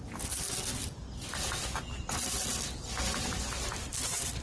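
Small roller dragging through wet roll-on bedliner (Monstaliner) on a truck's rear bumper: three long rasping strokes about one and a half to two seconds apart, with faint ticks between them, while the second coat is laid on.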